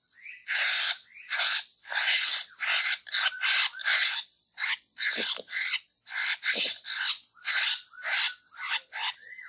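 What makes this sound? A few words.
laughingthrush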